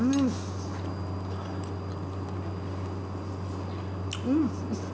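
A person tasting food with a full mouth, giving two short appreciative hums ("mmm"), one just after the start and one near the end, each rising then falling in pitch. Under them runs a steady low hum of kitchen equipment.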